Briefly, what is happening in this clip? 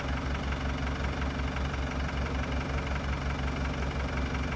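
Modified off-road 4x4's engine idling steadily, with an even low pulse.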